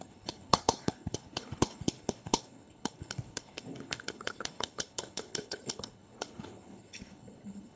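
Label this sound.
fingernail tapping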